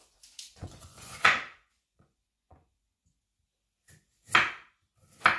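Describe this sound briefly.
Kitchen knife cutting a yellow bell pepper on a wooden cutting board: a handful of separate chops with pauses between.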